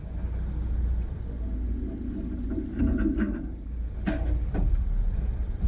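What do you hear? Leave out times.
Boat's outboard motor running steadily at trolling speed, a low rumble carried through the hull, with a few light knocks scattered through it.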